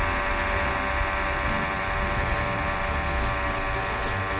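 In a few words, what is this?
motor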